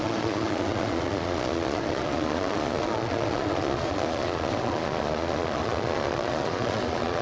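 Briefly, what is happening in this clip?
A field of dirt late model race cars with GM 602 crate V8 engines running together at speed around a dirt oval: a loud, steady, blended engine drone with no single car standing out.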